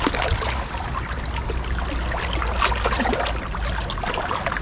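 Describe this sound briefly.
Small waves lapping and trickling among shoreline rocks: a steady wash with many little splashes and drips scattered through it.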